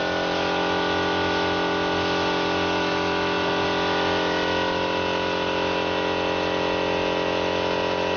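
Compressed-air spray gun hissing steadily as it sprays a clear gloss lacquer coat, over the steady hum of the air compressor feeding it.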